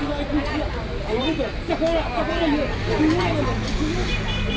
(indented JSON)
{
  "title": "Fangbang Road, Shanghai - at the intersection",
  "date": "2013-12-03 13:39:00",
  "description": "The crowd gathered at the intersection of voice conversations, Traffic Sound, Binaural recording, Zoom H6+ Soundman OKM II",
  "latitude": "31.22",
  "longitude": "121.48",
  "altitude": "14",
  "timezone": "Asia/Shanghai"
}